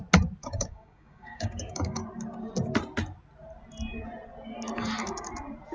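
Computer keyboard typing: faint, irregular keystrokes with short pauses between runs.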